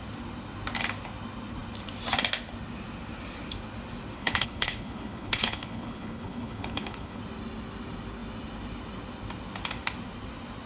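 Irregular clicks on an Acer laptop's keys and touchpad, several separate clicks a second or more apart, over a faint steady hum.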